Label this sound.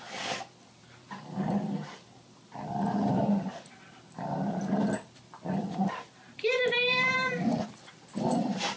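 dog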